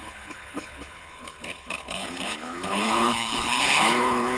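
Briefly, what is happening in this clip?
Yamaha YZ85 two-stroke dirt bike engine revving hard close to the microphone, its pitch climbing and dropping again and again as it rides the track.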